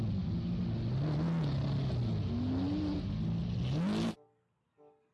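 Lamborghini Aventador V12 engine revving loudly, its pitch swinging up and down with two climbs, then stopping abruptly about four seconds in.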